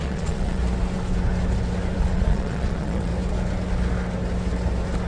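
Steady low motor hum with an even background hiss and no clear events.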